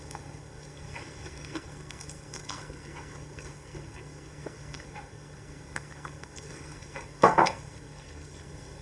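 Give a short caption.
Close-up eating sounds of crispy spicy fried chicken: bites into the fried coating and chewing, with small crunches.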